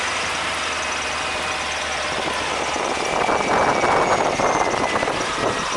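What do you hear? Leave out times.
Chevrolet Corvette 5.7-litre V8 running with the hood open.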